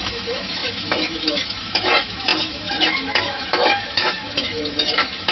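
Garlic and onion sizzling in hot oil in a wok as a spatula stirs them, with repeated sharp scrapes and knocks of the spatula against the pan, about two a second.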